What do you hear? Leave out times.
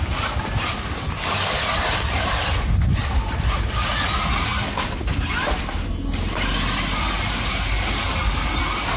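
Small electric motors and gears of a toy remote-control rock-crawler car whirring as it drives over concrete and gravel, with a thin high whine that wavers as the throttle changes.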